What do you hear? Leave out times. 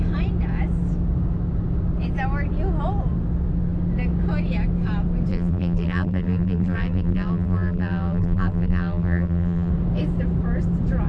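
Pickup truck's engine and road noise as heard inside the cab while towing a travel trailer: a steady low drone that does not change in pitch. The engine is running at fairly high revs under the trailer's weight.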